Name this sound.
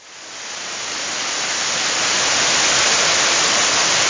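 noise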